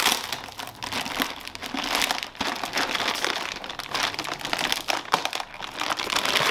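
Thin clear plastic bag crinkling and rustling as it is pulled by hand off a turbocharger, in a dense, irregular crackle.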